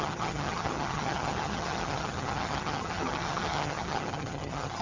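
Steady road noise of a car driving at highway speed: tyre rumble and wind rushing past the car.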